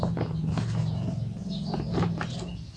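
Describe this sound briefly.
Sheets of paper rustling and crinkling as they are handled, folded and creased by hand.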